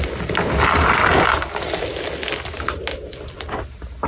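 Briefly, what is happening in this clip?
Hands crushing and rubbing chunks of gym chalk mixed with fabric softener, a dense crackly crunching and crumbling.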